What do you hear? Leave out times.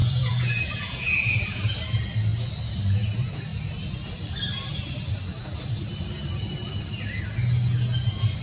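Insects trilling in one unbroken high note, with short bird chirps scattered throughout and a steady low rumble underneath.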